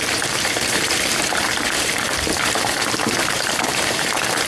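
Chicken wings deep-frying in hot vegetable oil in a wok: a steady hiss of bubbling oil with many scattered crackles and pops.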